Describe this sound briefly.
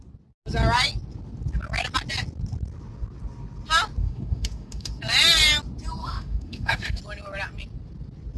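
Short bursts of voices inside a moving car's cabin over a steady low road rumble.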